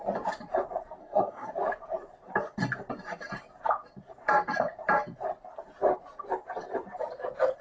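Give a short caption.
A utensil stirring and scraping around a metal saucepan, with irregular clinks and knocks against the pan, as beef stock is worked into flour to a thick paste.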